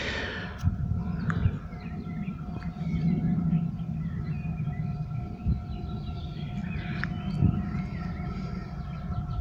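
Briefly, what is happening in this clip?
Distant ChME3 six-axle diesel-electric shunting locomotive approaching.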